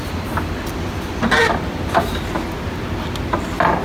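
A few light knocks and clicks of steel pipe clamps and wooden boards being handled and shifted into line, with the sharpest knock near the end.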